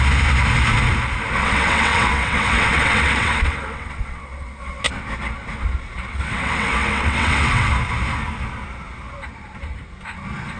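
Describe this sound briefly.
Suzuki V-Strom 650's V-twin engine running at speed under heavy wind rush on a helmet-mounted microphone, the level swelling and falling.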